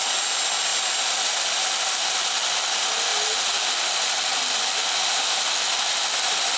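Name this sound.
CNC router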